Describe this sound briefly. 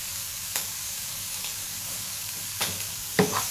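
Diced beetroot sizzling steadily in a frying pan.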